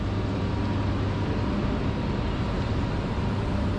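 Steady loud noise and low hum from electric locomotives standing at the platform with their cooling blowers running, with faint steady whines above the hum.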